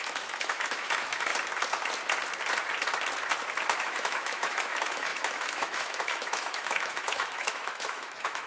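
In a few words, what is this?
applause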